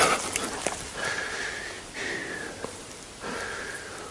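A person breathing in and out close to the microphone, several soft breaths about a second apart, with a rustle of brush at the start.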